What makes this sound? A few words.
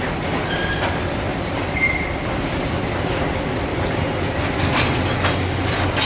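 freight train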